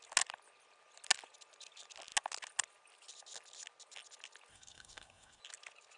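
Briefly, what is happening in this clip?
Felt-tip markers scratching and tapping on paper in short strokes.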